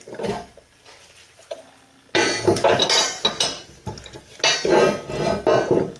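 Heavy, rusty cast-iron Wilton bench vise being set down and slid about on a metal surface, with clanks and scraping in two bursts, about two seconds in and again near the end.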